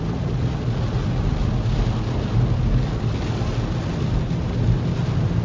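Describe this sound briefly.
Heavy rain pelting a car's windshield and roof, heard from inside the cabin, over a steady low hum from the car.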